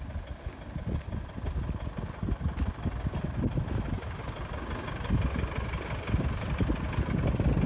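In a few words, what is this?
minibus engine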